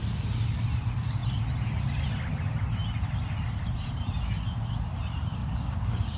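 Open-air background: a steady low rumble with faint high bird chirps coming and going from about one and a half seconds in.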